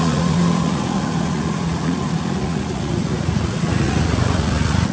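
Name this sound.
vehicle engine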